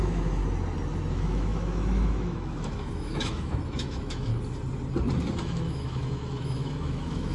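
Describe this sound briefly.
Automated side-loader garbage truck at work.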